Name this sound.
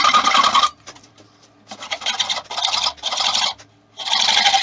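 hand plane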